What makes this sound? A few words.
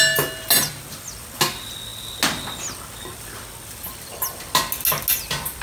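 bird bathing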